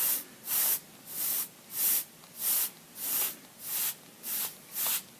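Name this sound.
airbrush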